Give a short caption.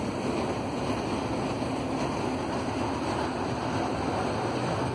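A freight train of wagons loaded with logs rolling past, a steady rumble and rush of wheels on the rails, pulled out of the station by a pair of Dv12 diesel-hydraulic locomotives.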